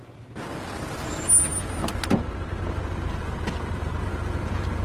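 A car running, with a steady low engine hum and road noise that start about half a second in. A brief high-pitched tone comes about one and a half seconds in and a sharp click a little later.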